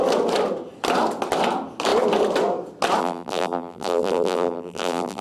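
A group clapping in rhythm, in the laughter yoga 'one two, one two three' pattern, with voices chanting 'ho ho ha ha ha' along with the claps.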